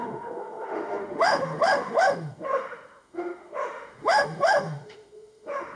Park, Stary Sącz, Poland - (-194) Dog barking at night
Recording of a barking dog at night in a calm neighborhood.
województwo małopolskie, Polska, 16 November 2013